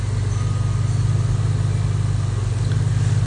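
A steady low hum with nothing else over it.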